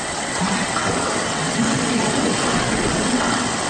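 Hand-cranked influence machine (electrostatic generator) running with a steady, low mechanical sound. It is building up a very high voltage on the capacitor plates.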